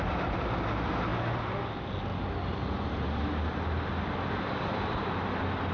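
City street traffic noise: a tram and cars passing on the road, with a heavy low rumble. About one and a half seconds in, the sound changes to a quieter, steadier hum of idling engines and traffic.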